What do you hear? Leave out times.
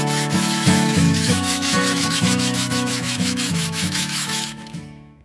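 Folded sandpaper rubbed by hand in rapid back-and-forth strokes over the steel plate of a griddle, scouring off surface rust.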